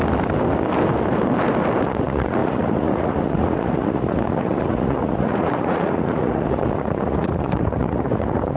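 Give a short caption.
Steady wind rush on the microphone of a Yamaha YBR 125 motorcycle riding along a road.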